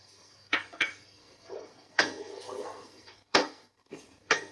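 Wooden spatula stirring chicken and vegetables in tomato puree in a nonstick pot, knocking and scraping against the pot's side about five times, with the loudest knock about three and a half seconds in.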